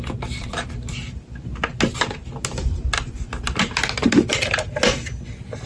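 Hard plastic toy rice cooker being handled: a run of light plastic clicks and taps, then one sharp click about four and a half seconds in as its hinged lid is unlatched and swung open.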